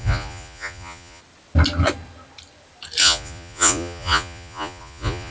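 Close-miked crunchy chewing of raw cucumber, a wet crunch every half second or so, with one louder crunch about three seconds in.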